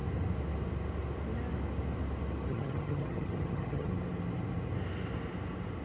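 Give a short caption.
Steady road and engine noise heard inside a moving car's cabin, slowly getting quieter.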